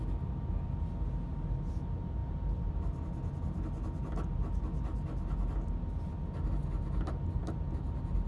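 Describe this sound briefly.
Pencil scratching on paper in short strokes as a drawing is sketched, over a steady low hum and a faint steady tone.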